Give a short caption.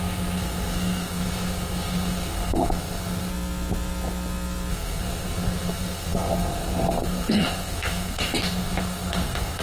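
Steady electrical mains hum.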